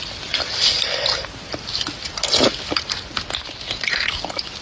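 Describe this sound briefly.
Close-miked eating sounds: a metal spoon scraping and clicking against the inside of a cooked beef marrow bone as the marrow is scooped out, mixed with wet mouth sounds of eating. It comes as a string of sharp, irregular clicks and short scrapes.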